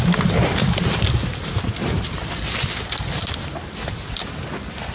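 Cattle moving about and stepping: faint scattered knocks and clicks, with a few sharper clicks about three seconds in.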